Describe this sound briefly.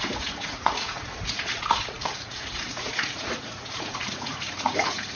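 Garden hose spraying water onto wet brick pavers and plant leaves: a steady hiss of spray with irregular, louder splashes throughout.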